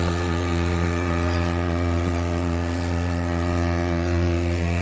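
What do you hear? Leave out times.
Speedboat engine running steadily at cruising speed: an even drone that holds one pitch throughout.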